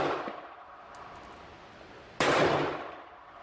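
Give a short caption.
An AR-15 pistol fired in slow single shots at an indoor range.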